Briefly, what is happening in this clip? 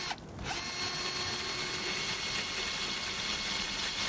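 Cordless drill running, drilling a hole in the seam of a plastic bottle.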